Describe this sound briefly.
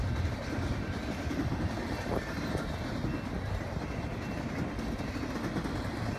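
Double-stack intermodal freight train rolling steadily past at a grade crossing: a loud, continuous rumble of wheels on the rails, with scattered knocks from the cars.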